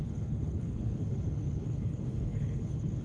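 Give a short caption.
Jet airliner cabin noise during the climb after takeoff: a steady low roar of the turbofan engines and rushing air, heard inside the cabin from a window seat.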